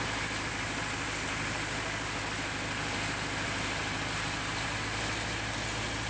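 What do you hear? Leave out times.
Boat's engine running steadily at cruising speed as a constant low hum, with the rush of water and spray along the hull.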